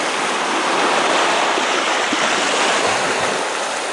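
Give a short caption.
Small waves washing in over a sand-and-pebble beach.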